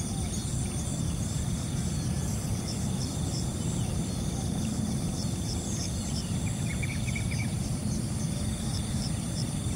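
Outdoor ambience of insects chirping in short, evenly repeated pulses over a steady low rumble, with a brief cluster of higher chirps about six and a half seconds in.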